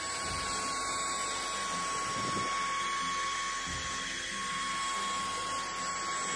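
Bissell CrossWave wet-dry vacuum running on a rug: a steady motor whine with an even rushing hiss of suction, and a few faint low thumps as the head is moved.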